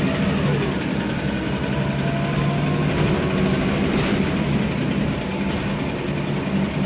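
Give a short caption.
Interior sound of a MAN Lion's Classic city bus under way: its turbocharged CNG straight-six engine hums steadily while the ZF Ecomat 6-speed automatic gearbox whines, the whines rising and falling in pitch as the bus speeds up and slows.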